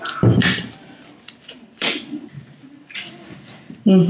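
A plastic ketchup squeeze bottle being handled: a knock just under a second in, then a single sharp click about two seconds in as its flip-top cap is snapped open.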